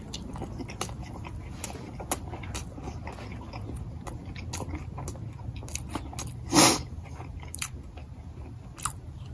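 Close-up chewing of a toasted breakfast sandwich, with the crisp toasted bread crunching in many small clicks. One short, louder sound comes about seven seconds in.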